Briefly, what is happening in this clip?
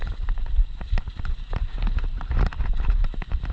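Mountain bike rattling and clattering over a rough dirt and leaf-litter trail at speed, with many irregular knocks and clicks from the frame, chain and suspension. A steady low rumble of wind buffets the camera microphone underneath.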